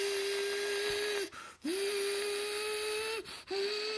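A person's voice imitating a car engine for a toy car ride: a steady hummed 'vroom' held in long notes, each swooping up in pitch at the start, with two quick breaths between them.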